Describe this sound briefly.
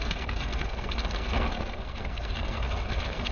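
Steady wind rush and road noise from a convertible driving with its top down, with a heavy low rumble of wind on the microphone.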